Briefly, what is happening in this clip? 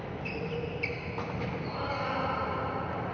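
Badminton rally in a large hall: sharp cracks of rackets striking the shuttlecock.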